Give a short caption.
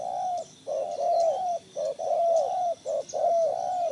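Doves cooing.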